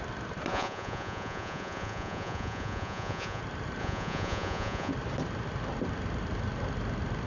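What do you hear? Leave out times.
Steady low rumble of outdoor background noise with a faint steady whine, picked up by a tape camcorder's built-in microphone. Several sharp clicks break through.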